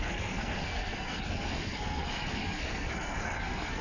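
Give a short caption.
A large waterfall in heavy flow, heard at close range: a loud, steady roar of plunging water.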